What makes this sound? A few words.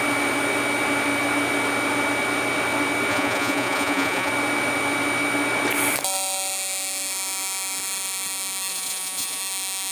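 TIG welder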